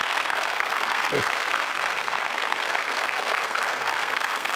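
Audience applauding steadily, with one short voice calling out about a second in.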